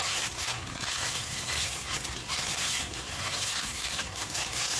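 A sleeve of Ritz crackers squeezed and crushed by hand inside its wrapper: irregular crinkling of the packaging and the crunch of crackers breaking into crumbs.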